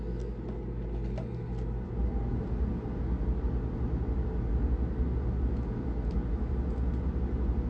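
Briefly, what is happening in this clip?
A steady low mechanical hum runs under faint scattered clicks of trading cards and plastic sleeves being handled.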